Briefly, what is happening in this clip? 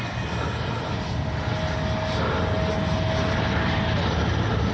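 Electric ducted fan of a Freewing JAS-39 Gripen RC jet (80 mm, 12-blade, inrunner brushless motor) spooling up for takeoff.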